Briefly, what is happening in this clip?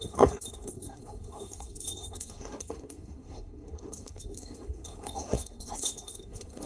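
Dog chewing and tearing at a fabric stuffed toy, with the metal tags on her collar jingling in irregular clinks as she gnaws and shakes it.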